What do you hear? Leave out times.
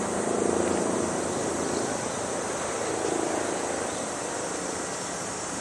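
A steady, high-pitched drone of insects in the summer vegetation.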